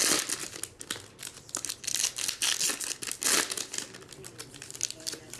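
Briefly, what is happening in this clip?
Foil trading-card pack wrappers being torn open and crinkled by hand, in irregular bursts of crinkling.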